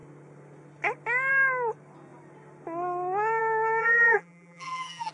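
Adult calico cat meowing twice, a short call and then a long drawn-out one. A kitten then gives a short, higher-pitched meow.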